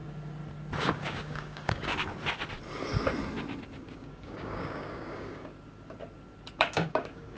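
Handling and rustling with sharp clicks, a cluster about seven seconds in as the desktop PC's front-panel power button is pressed. Near the end a steady rush of fan noise starts as the PC powers up.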